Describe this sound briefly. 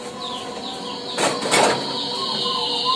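Kitchen items being moved and handled.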